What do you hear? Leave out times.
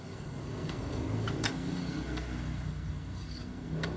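Irregular sharp metallic clicks and clinks of a hand wrench on a scooter's rear shock absorber mounting bolt as the shock is fastened in place.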